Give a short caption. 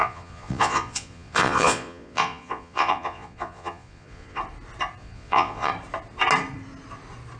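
Wrench clicking and clinking against the metal fittings of a 1937 Sears Waterwitch outboard's carburetor and fuel lines as they are loosened, in scattered clusters with quiet pauses between.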